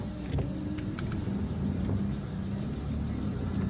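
Car engine and road noise heard from inside the cabin as the car creeps forward in slow traffic, a steady low hum. A single sharp click sounds about half a second in, with a couple of faint ticks soon after.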